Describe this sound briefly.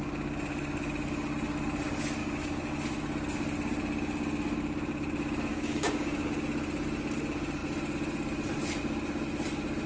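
Chips snack packing machine running.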